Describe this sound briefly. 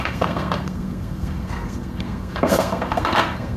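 Small plastic paint bottles clicking and clattering against each other and the plastic case as they are rummaged through in an open plastic storage box.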